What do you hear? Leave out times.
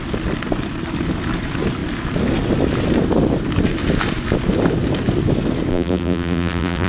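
Wind buffeting the microphone of a camera riding on a mountain bike down a rough dirt singletrack.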